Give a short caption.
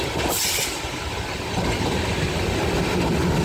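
Konkan Kanya Express passenger train running, its wheels clicking over rail joints.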